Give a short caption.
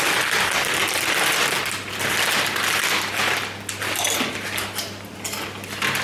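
Foil-lined Doritos chip bags crinkling as they are handled and torn open, along with chips being crunched.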